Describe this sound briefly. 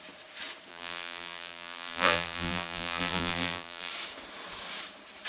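Hand-pushed metal-frame snow scrapers cutting through and shoving deep packed snow, with uneven crunching and scraping.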